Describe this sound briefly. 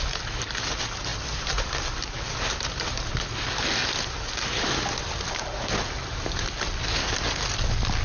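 Tea shoots and leaves being snapped off the bushes by hand.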